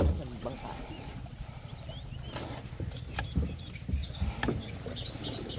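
Knocks and thumps on a small boat, the loudest right at the start and a few more near the middle, over a low steady rumble.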